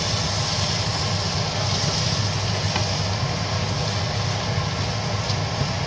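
A wooden spatula stirring dry beef and potatoes in a non-stick frying pan, with a few faint scrapes, over a steady low hum and hiss.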